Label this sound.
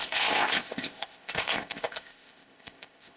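card pack wrapper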